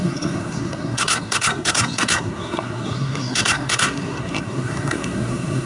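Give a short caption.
Camera shutters firing in rapid bursts.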